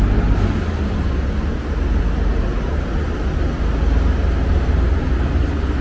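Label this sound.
traffic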